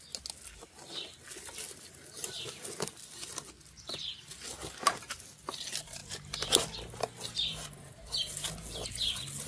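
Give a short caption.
Handwork in dry soil: a small trowel scraping and knocking in a plastic planter box, with scattered sharp knocks.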